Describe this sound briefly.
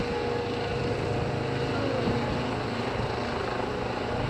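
Helicopter rotor and engine noise, steady throughout, as the helicopter hovers low and comes in to land, with a few brief louder thumps along the way.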